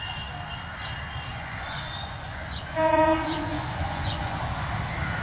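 A train horn sounding one steady blast of just under a second, about three seconds in, over a constant low rumble.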